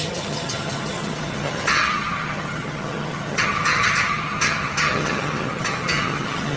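Automatic wire mesh welding machine running: a steady hum under sharp metallic clanks about every one to two seconds, with a longer hissing burst near the middle.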